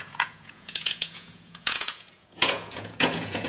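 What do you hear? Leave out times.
Irregular sharp clicks, scrapes and snaps of a Philips Norelco 7810XL shaver's plastic handle housing being pried open, its clips giving way.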